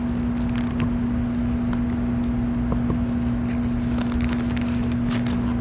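A steady low hum fills the room, with faint scattered clicks and soft footsteps as someone walks up.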